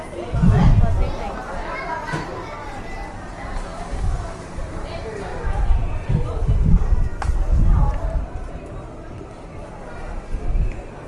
Cachoeira, BA, Brasil - Caminhada pela Antonio Carlos Magalhães
Caminhada a partir da Rua da Feira, até o Cahl. Trabalho realizado para a Disciplina de sonorização I, Marina Mapurunga, UFRB.
Anna Paiva
Bahia, Brazil, 28 March